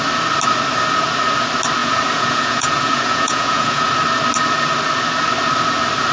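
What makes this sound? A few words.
computer mouse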